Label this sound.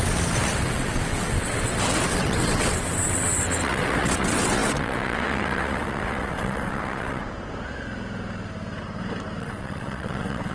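motorcycle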